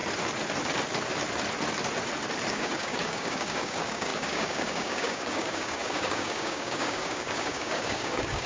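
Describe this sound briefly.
Steady rain falling on the garden, an even hiss throughout, with a few soft low thumps.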